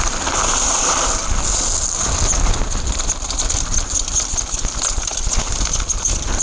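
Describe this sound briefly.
Mountain bike clattering down a loose gravel trail: tyres crunching over stones and the bike rattling constantly, with wind rumbling on the microphone.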